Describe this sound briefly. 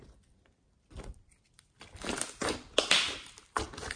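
White fluffy slime being pressed, stretched and folded, making crackling, popping squelches as air pockets burst.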